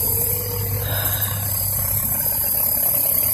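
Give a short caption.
A small outboard motor running steadily in the distance, under a steady high-pitched chirring of insects.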